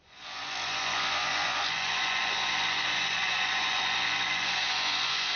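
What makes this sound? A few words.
polishing wheel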